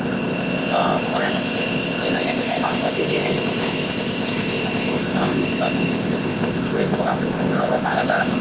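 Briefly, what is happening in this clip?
Embraer 170's General Electric CF34-8E turbofans running at idle thrust as the jet taxis, heard inside the cabin: a steady low hum with a thin high whine over it, and indistinct passenger chatter.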